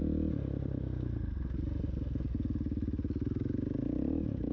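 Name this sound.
dirt bike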